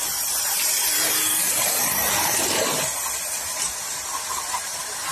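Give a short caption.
Toy train running on plastic track.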